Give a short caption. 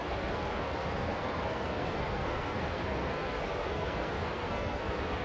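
Steady rush of a fast-flowing mountain creek, white water running over rocks.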